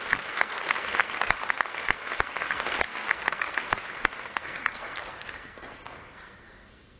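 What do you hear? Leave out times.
Audience applauding, a dense steady patter of many hands clapping.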